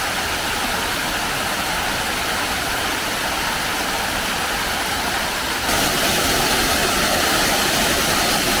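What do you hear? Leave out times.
Rushing water of a small woodland waterfall cascading over rocks.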